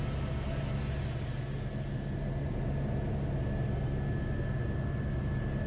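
Helicopter in flight heard from inside the cabin: a loud, steady drone of engine and rotor, with a faint high whine above it.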